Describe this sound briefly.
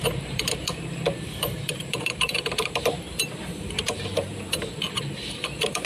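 Small metallic clicks and taps of an L-shaped wrench working the bleeder nipple on a motorcycle disc-brake caliper as it is tightened.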